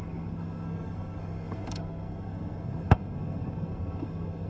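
Steady hum of a Jeep Patriot running, heard close beside the HVAC actuator under the dashboard, with one sharp click about three seconds in.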